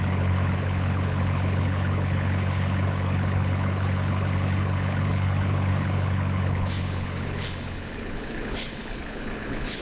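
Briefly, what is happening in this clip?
Heavy truck engine running steadily with a deep low rumble.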